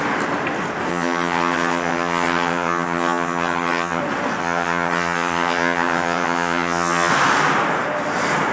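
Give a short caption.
Ice hockey play in a rink.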